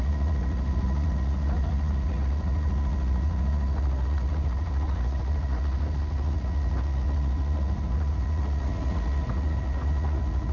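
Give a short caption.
Helicopter in flight heard from inside the open-doored cabin: a loud, steady drone of rotor and engine, with a thin steady whine above it.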